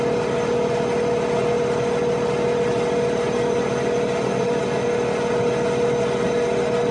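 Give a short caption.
A horizontal metal-cutting band saw running steadily through a steel beam, heard in two separate takes.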